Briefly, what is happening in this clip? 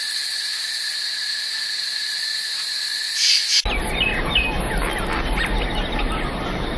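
Tropical forest ambience: a steady chorus of insects droning in several high bands, with bird chirps.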